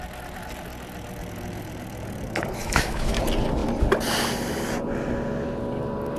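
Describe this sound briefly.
Steady motor hum on a boat, several even tones over a low haze of wind and water.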